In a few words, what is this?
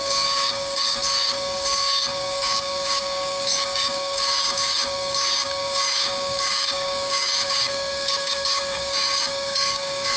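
belt grinder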